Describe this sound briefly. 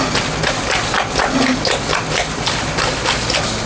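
Kitchen knocks and clatter from utensils striking hard surfaces.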